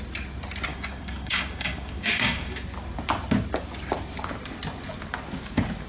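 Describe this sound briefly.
Irregular sharp clicks and knocks of glossy dance-floor panels and small metal connector pieces being handled and fitted together, over a steady low hum.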